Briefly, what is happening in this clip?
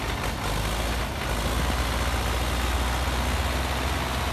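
Belarus MTZ-50 tractor's four-cylinder diesel engine running steadily under heavy load as it pulls a loaded double-axle sugarcane trailer.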